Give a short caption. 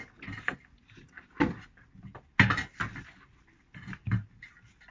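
Front-loading washing machine's new rubber door seal being stretched and worked onto the tub's front rim by hand: irregular short rubbing and knocking sounds of rubber against the tub.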